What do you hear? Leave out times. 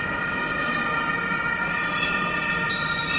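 Wheels of a metronom double-deck push-pull train squealing as it rounds curved track through the points.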